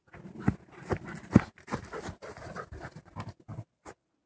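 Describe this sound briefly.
Two dogs play-fighting.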